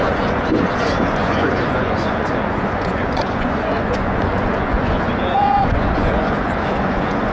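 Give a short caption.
Outdoor athletics-track ambience with voices in the background and a steady noise haze.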